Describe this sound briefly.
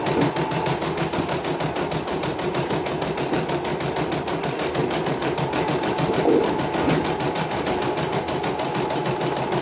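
CNY computerized embroidery machine stitching a test design after servicing: a fast, steady needle rhythm at an even level.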